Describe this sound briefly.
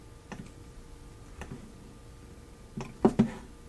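Scattered clicks of a computer mouse and keyboard.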